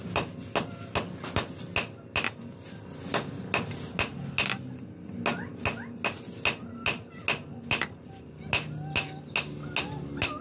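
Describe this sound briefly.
An angle grinder cuts through a perforated steel blank from a motorcycle brake disc.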